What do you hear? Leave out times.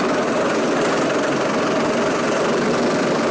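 Go-kart engine running loud and steady at racing speed, heard from on board the kart.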